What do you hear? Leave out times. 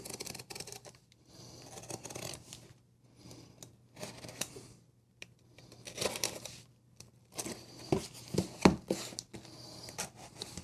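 A folding knife's blade slitting the packing tape on a cardboard mailing box, in short irregular scraping and tearing strokes with pauses between.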